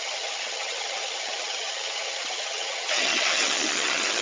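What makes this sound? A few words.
rain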